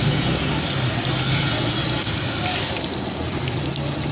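Chicken pakora batter deep-frying in a large karahi of hot oil: a steady hiss of sizzling that eases about two and a half seconds in, leaving lighter crackles, over a low steady hum.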